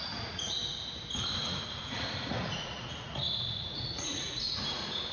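Basketball play: sneakers squeaking on the court floor, many short high squeaks overlapping one another, with a basketball bouncing.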